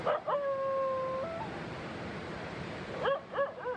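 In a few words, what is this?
ocean surf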